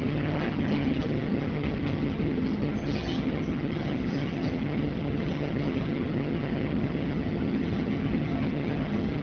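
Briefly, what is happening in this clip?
Cabin noise of a Scomi/MTrans KL Monorail two-car train running along its elevated beam: a steady rumble of rubber tyres on the concrete guideway with a low motor hum that swells and fades.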